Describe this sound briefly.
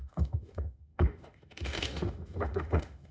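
Irregular rustling and crinkling handled close to the microphone, broken by several sharp knocks.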